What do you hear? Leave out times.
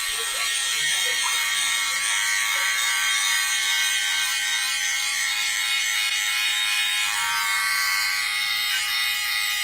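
Barber's electric hair clippers running steadily with a faint, even buzz while cutting a skin fade.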